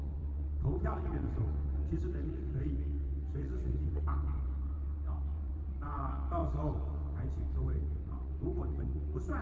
Jinan Rd., Taipei City - Protest Speech
Former deputy chief editor of the newspaper, Known writer, Witty way to ridicule the government's incompetence, Binaural recordings, Sony PCM D50 + Soundman OKM II
Zhongzheng District, Taipei City, Taiwan, 10 October 2013, 12:16